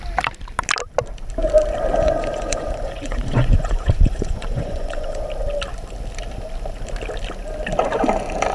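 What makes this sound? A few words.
underwater ambience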